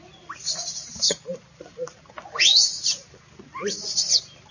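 Baby macaque screaming in distress: three high-pitched cries about a second and a half apart, each sweeping up in pitch, the middle one the loudest.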